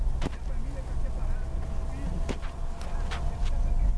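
Car driving on a rain-soaked road: a loud, steady low rumble of road and engine noise, with a few short sharp clicks.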